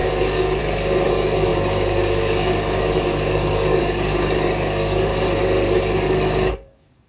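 Capsule coffee machine's pump buzzing steadily, then cutting off abruptly about six and a half seconds in, followed by a couple of faint knocks. The machine seems not to be working properly.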